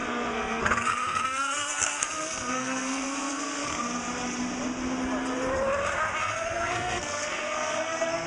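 Endurance race car engines coming off the throttle and changing down for a slow corner, then accelerating away with the engine note climbing through the gears.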